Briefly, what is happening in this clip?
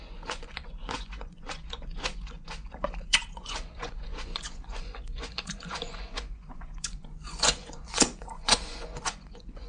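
Close-miked eating of green grapes: bites and chewing.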